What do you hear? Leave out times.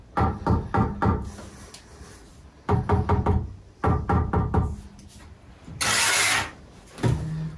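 Steel brick trowel knocking and scraping on the soldier course of a brick fireplace as the bricks are set in mortar. Quick clusters of taps come early on.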